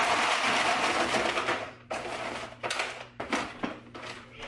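Plastic bag of frozen meatballs crinkling loudly as it is handled for the first couple of seconds. Then comes a run of irregular clicks and rattles as the frozen meatballs are tipped out into a foil tray.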